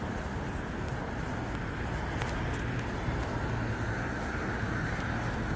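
Steady city street traffic noise, an even hum of passing cars.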